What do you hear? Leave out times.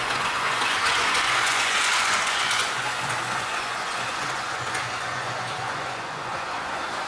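Model railway train, a class 25 diesel locomotive hauling a Blue Pullman trailing car, running along the track: a steady rattle of wheels on rail with the motor's hum. It is louder.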